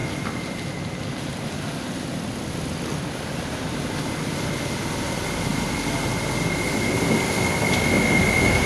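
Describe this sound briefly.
Road traffic passing on a muddy, waterlogged road.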